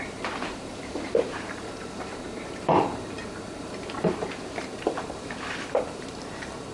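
A plate set down on a kitchen counter with a sharp clatter about two and a half seconds in, among a few lighter clicks and knocks, while a chicken wing is being eaten.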